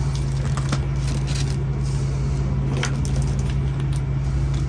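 Light handling noise of a rubber stethoscope tube and a clear plastic ruler being moved about on a table: faint rustles and small clicks, with a sharper click about three seconds in, over a steady low hum.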